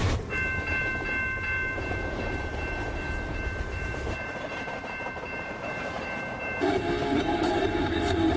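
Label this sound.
train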